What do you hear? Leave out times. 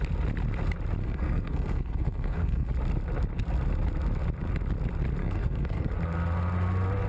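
Racing kart's two-stroke engine heard onboard at full race pace.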